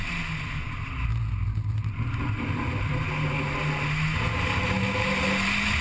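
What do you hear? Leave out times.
Onboard race car engine, a Honda Civic, running hard through a slalom course: the engine note climbs and falls again and again as the car accelerates and brakes, with steady wind and road noise throughout.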